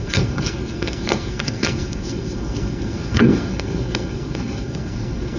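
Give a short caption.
Baseball cards being flipped through by hand, each card slid off the top of the stack: a few soft, irregular flicks and clicks of card stock.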